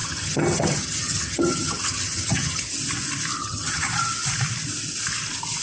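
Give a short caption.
A hand in a plastic glove mixing raw chicken breast pieces with seasoning in a glass bowl: steady wet squishing and glove rustle.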